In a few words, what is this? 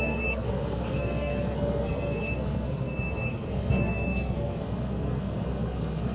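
track loader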